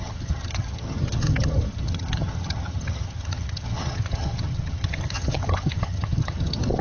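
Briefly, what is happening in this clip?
Muffled underwater sound picked up by a camera sealed in a DicaPac soft waterproof pouch: a steady low rumble with scattered clicks and knocks.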